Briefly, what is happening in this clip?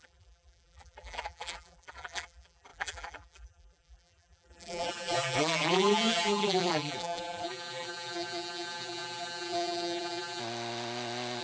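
Stihl chainsaw with a freshly hand-filed chain cutting through a large log.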